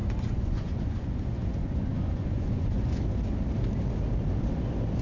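Airbus A320 decelerating on its landing rollout, heard inside the cabin: a loud, steady low rumble of the engines and the wheels on the runway, with the ground spoilers deployed.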